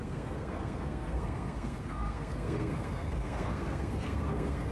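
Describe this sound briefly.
Moving walkway in an airport terminal running: a steady low rumble with the hum of the concourse around it.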